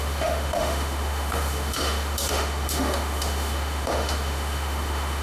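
Metal spoon knocking and scraping against a cooking pot while stirring chopped onions frying in oil: about ten irregular clicks that stop about four seconds in.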